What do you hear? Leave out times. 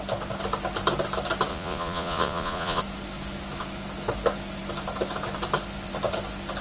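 Typing on a computer keyboard.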